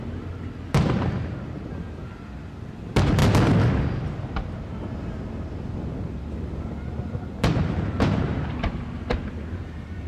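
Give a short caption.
Aerial firework shells bursting: a run of about eight sharp booms, each trailing off before the next.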